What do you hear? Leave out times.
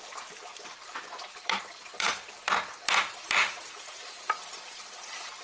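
Wooden slats being knocked down into the slots of a wooden rail with a flat steel tool: sharp wood-on-metal knocks in short runs of three to six, with pauses between runs, over a steady low hiss.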